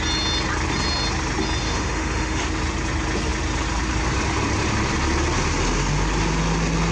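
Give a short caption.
Heavy diesel paving machinery and trucks running.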